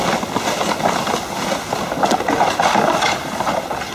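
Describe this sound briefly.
Homemade ski-bike's ski scraping and crunching over packed snow, with uneven boot crunches as the rider pushes off. The sound fades steadily as the bike slides away.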